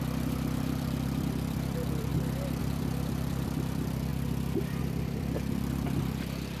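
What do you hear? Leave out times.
Car engine idling steadily, a low even hum heard up close at the open engine bay, with a few faint clicks.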